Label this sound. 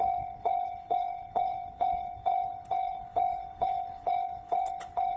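crossing bell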